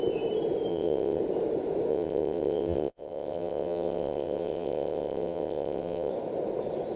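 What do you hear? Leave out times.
Rainforest ambience: a steady low rushing noise with faint, scattered chirps of distant birds.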